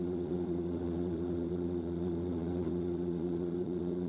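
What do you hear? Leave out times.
Steady cabin drone of a Bombardier Dash-8 Q400 turboprop airliner in flight, heard inside the cabin: its Pratt & Whitney PW150A engines and six-blade propellers hum at several steady low pitches, with a faint high whine above them.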